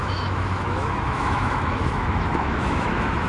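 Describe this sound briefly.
Steady road traffic noise: a continuous rush of passing vehicles over a low hum.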